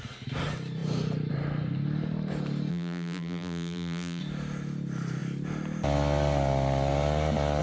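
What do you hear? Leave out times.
Small single-cylinder Honda Grom minibike engine running steadily at low revs.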